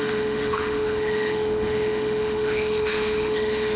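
A spoon stirring curry in an enamelled cast-iron Dutch oven, with soft rubbing and light scrapes against the pot, over a steady hum.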